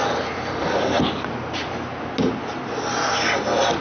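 Wooden pieces rubbing and scraping against each other or the bench in a few swells, with several sharp knocks of wood on wood.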